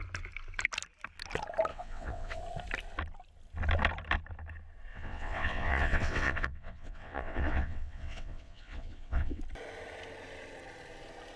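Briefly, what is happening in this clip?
Water heard through a GoPro's waterproof housing.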